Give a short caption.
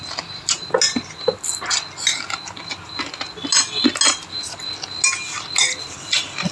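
Metal spoons and forks clinking and scraping against ceramic plates at a meal: irregular light clicks and clinks, a few of them sharper.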